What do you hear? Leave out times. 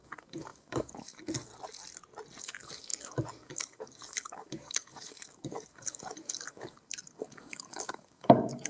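Close-miked chewing and mouth sounds of a person eating rice and egg curry by hand: a steady stream of irregular small smacks, squelches and crunches.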